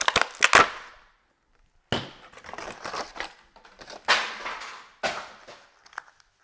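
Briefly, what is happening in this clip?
Hot Wheels Starship Select box being opened by hand.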